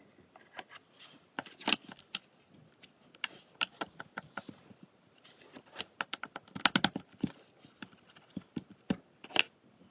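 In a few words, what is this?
slime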